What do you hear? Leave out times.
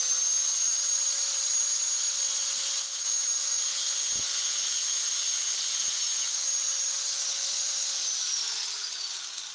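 Electric grinder switched on and running at a steady speed while trimming a worn engine part flat.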